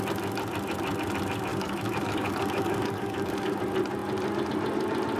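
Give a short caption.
Electric PTO motor of a converted David Brown 880 tractor starting a 1.5 m slasher mower. There are three knocks as the drive takes up.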